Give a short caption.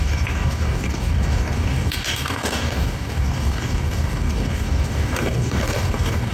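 Metal spoon scraping and clinking against a steel saucepan and an earthenware pot as thick soybean-paste stew is spooned in, over a low steady simmering sound.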